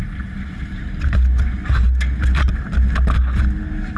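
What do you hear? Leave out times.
Washing machine drum turning a load of wet laundry, heard from inside the drum through the GoPro's waterproof housing: a heavy low rumble that swells and fades, water sloshing, and repeated sharp knocks against the steel drum.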